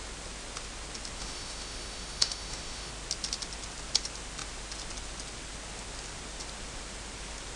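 Keystrokes on a computer keyboard: scattered light clicks, in short runs and single taps, most of them in the first half, over a faint steady hiss.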